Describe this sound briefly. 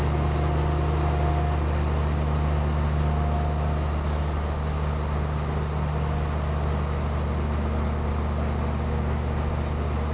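Heavy truck's diesel at steady highway cruise, heard from close alongside: a loud, even, low drone with tyre and road noise. The truck is a 2007 Peterbilt 379 with a Caterpillar 3406E inline-six.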